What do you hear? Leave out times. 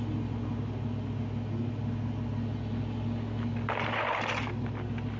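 A steady low hum runs throughout.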